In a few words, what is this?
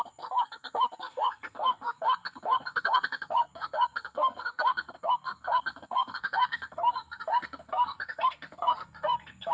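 waterhen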